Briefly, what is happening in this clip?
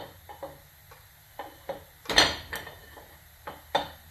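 Pipe wrench with a cheater pipe on it clinking and clanking against the gland of a hydraulic cylinder as it is pulled to tighten the gland.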